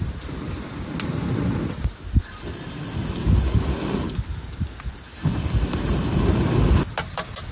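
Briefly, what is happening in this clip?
A high-pitched insect trill, probably crickets, runs unbroken throughout. Under it come intermittent low rumbling swells and a few sharp clicks.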